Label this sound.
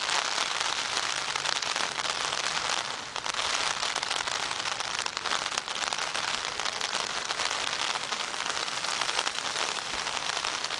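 rain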